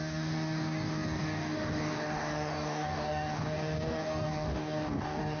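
Outboard motor on an inflatable boat running steadily at speed as it passes along a shallow river, with the rush of the river underneath.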